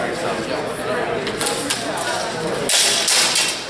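Onlookers' chatter echoing in a large hall during a longsword fencing exchange, with a few short sharp swishes about three seconds in as the fencers close.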